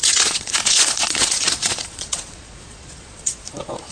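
The shiny foil wrapper of a trading-card pack being torn open and crinkled by hand. It is loudest in the first two seconds, peaking about a second in, then dies down to a few faint crinkles near the end.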